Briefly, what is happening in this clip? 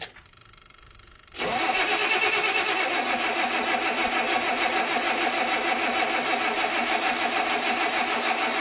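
Electric starter cranking a Caterpillar 3126 MUI diesel engine without it firing.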